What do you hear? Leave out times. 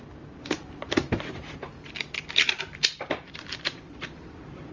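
A cardboard shipping box and its packing being handled while an item is packed into it.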